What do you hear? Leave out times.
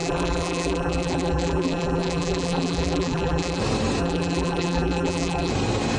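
Plastic zipper extrusion line running: a steady machine hum and rush with a faint high whine.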